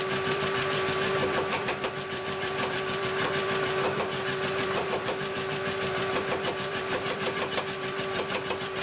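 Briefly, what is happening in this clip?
A 75 kg belt-driven power hammer pounding red-hot steel in rapid, even blows over a steady hum, easing off briefly a couple of times.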